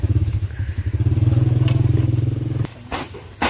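An engine running in a low, steady drone that stops suddenly about two and a half seconds in, followed by a few sharp knocks.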